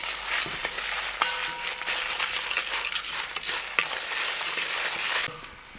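Spices roasting in a brass uruli, stirred and scraped with a wooden spatula: a dense sizzle and crackle with a few sharp knocks of the spatula on the pan, the coriander seeds starting to pop as the roast nears done. It cuts off near the end, giving way to crickets chirping.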